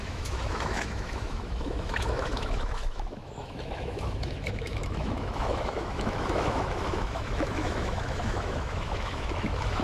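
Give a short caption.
Wind buffeting the microphone with a steady low rumble, over the wash of sea waves, with a few faint clicks.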